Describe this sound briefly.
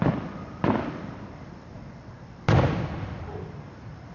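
Aerial firework shells bursting.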